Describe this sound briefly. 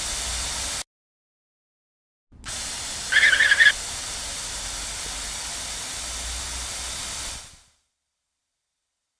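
Steady hiss of water spraying from a garden hose spray nozzle, opening with a short sweeping tone.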